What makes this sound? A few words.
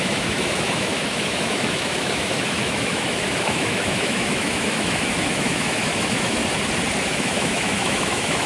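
fountain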